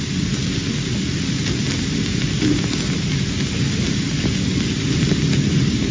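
Hiss and crackle of a worn 1940s film soundtrack, with muffled sound of a ship's crew cheering under the noise.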